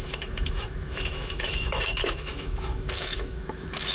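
Ratchet wrench clicking in a few short runs as bolts are tightened on the metal clamp that fixes a wind turbine head to its tower pipe.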